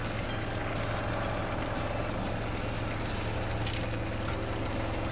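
Fish curry simmering in a steel wok on the stove: steady bubbling with faint scattered pops over a constant low hum.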